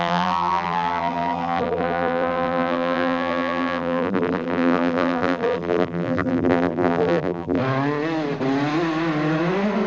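Two-litre kit-car rally engines revving hard as the cars pass on gravel stages. The pitch climbs, holds and rises and falls again through gear changes and lifts, with a brief drop about seven and a half seconds in.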